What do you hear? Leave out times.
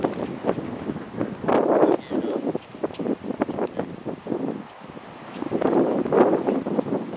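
Sneakers shuffling and scuffing on concrete during sparring footwork, with wind on the microphone.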